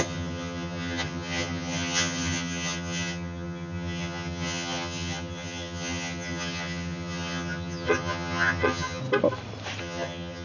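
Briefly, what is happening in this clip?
Digging in turf with a T-handle shovel.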